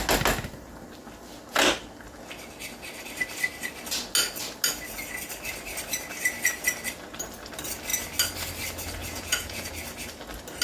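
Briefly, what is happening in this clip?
Cooking utensil clinking and knocking against a wok while stirring chow mein.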